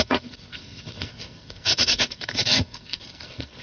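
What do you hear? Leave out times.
Wooden parts handled and knocked together on a workbench.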